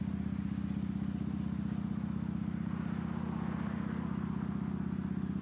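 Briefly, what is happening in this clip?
2013 Yamaha Cygnus-X SR scooter's single-cylinder four-stroke engine idling steadily through a Realize Racing aftermarket muffler, with voices now and then in the background.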